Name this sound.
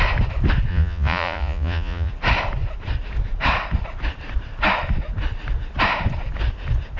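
running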